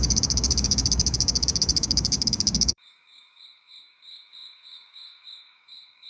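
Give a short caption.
Outdoor street ambience with low traffic noise.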